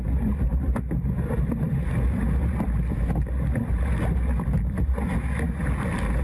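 Heavy wind rumble on the microphone of a camera mounted aboard a rowed surf boat, mixed with rushing water as a breaking wave crashes over the boat, with a few brief knocks.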